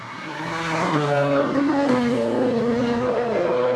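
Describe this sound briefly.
Two Ferrari Testarossas' flat-twelve engines driving past at speed.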